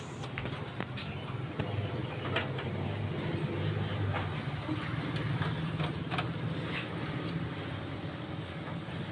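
Steady low rumble and hiss of background noise, with a few faint clicks.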